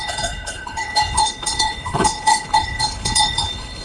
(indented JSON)
{
  "title": "Geraci Siculo PA, Italia [hatoriyumi] - Gregge di capre, voci di pastorello e campanacci",
  "date": "2012-05-21 16:20:00",
  "description": "Gregge di capre, voci di pastorello e campanacci",
  "latitude": "37.84",
  "longitude": "14.16",
  "altitude": "1021",
  "timezone": "Europe/Rome"
}